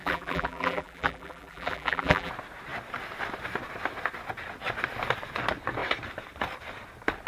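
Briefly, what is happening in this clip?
Large brown paper shopping bags rustling and crinkling steadily as they are handled and cut apart with scissors.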